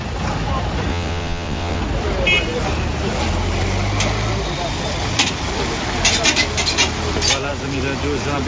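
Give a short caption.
Busy street sounds: vehicle engines running with a steady low rumble, traffic noise and the voices of people around.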